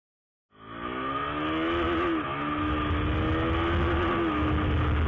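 KTM RC 390's single-cylinder engine pulling the bike along, its pitch climbing and dipping briefly about two and a half seconds in and again near the end, under heavy wind rumble on the handlebar-mounted microphone. The sound starts suddenly about three-quarters of a second in.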